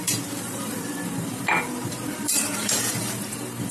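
Metal spatula stirring vegetables in a milky gravy in a metal kadai, giving several sharp clinks against the pan over a steady low hum.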